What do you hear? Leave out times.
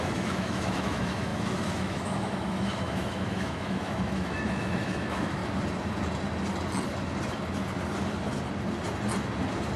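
Freight train of covered hoppers and tank cars rolling past: a steady rumble of steel wheels on rail with scattered clicking over the rail joints. There are a few brief, faint high squeals from the wheels.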